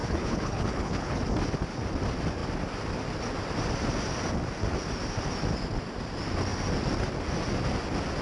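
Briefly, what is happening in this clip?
Continuous wind noise buffeting the microphone of an action camera on a Porsche Cayman S driving at highway speed, with the car's running noise underneath.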